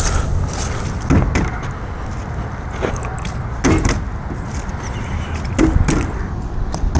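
A handful of sharp knocks, spaced irregularly a second or more apart, over a low rumble.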